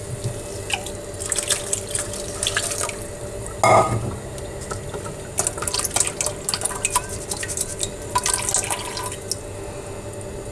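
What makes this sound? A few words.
water tap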